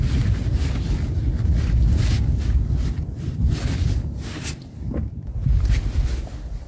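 Footsteps and rustling through forest undergrowth, with irregular crackles, while wind buffets the microphone with an uneven low rumble.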